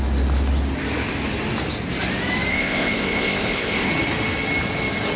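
A steady high-pitched machine whine starts about two seconds in, rising quickly to one steady pitch and holding there, over a low rumbling outdoor background.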